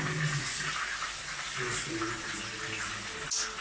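Cutlets frying in a pan on the stove with a light sizzle, under a faint low voice in the background, and one sharp click near the end.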